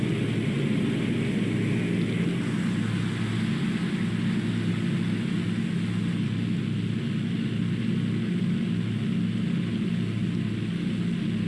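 Piston-engined propeller aircraft running steadily in flight, a constant low engine drone with no change in pitch.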